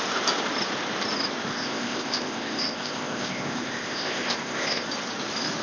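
Crickets chirping faintly: short, high chirps repeating every half second or so over a low hiss.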